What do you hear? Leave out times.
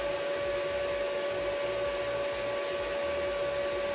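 TIG welding set running during welding of a steel tube stand: a steady fan-like hum with a constant tone.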